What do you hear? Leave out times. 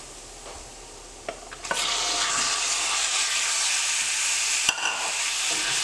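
Frozen raw boneless chicken pieces going into hot coconut oil and fried chilli masala in a cast iron skillet.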